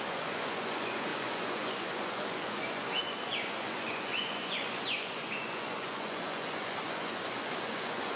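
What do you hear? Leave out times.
Steady rush of running water, with birds chirping in short bouts of quick high calls.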